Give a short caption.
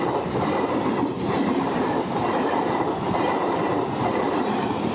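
Indian Railways electric local train (EMU) passing close by: loud running noise of the coaches and wheels on the rails.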